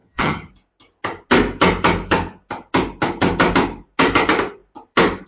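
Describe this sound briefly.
A hammer tapping hard, metal on metal, on the jaws of a pair of pliers clamped in a steel bench vise.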